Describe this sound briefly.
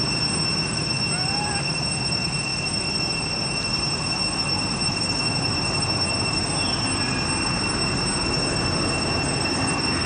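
Steady background noise: a low rumble and hiss that holds level throughout, with a constant high-pitched whine on top.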